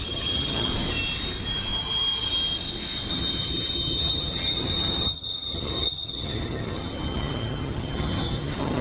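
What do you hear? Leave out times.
Double-stack intermodal freight train rolling past: a steady low rumble from the cars under several high, thin wheel squeals that shift in pitch as the cars go by.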